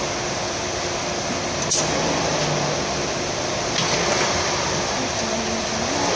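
Steady whooshing of electric fans in a workshop, with a faint hum, and two light clicks about two seconds apart.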